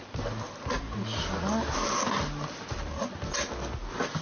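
Cardboard box and packaging being handled while the box is opened: rustling and scraping, with a sharp knock about a second in and a louder one about three and a half seconds in.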